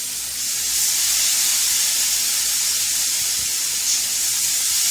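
Raw bacon strips sizzling on a hot electric griddle set to 300 as they are laid down: a steady hiss that grows a little louder about a second in.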